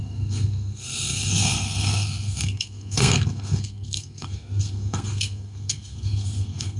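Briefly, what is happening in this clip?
Snap-off craft knife cutting thin card along a steel ruler on an acrylic cutting board: short rasping strokes of the blade through the card, broken by a few sharp clicks.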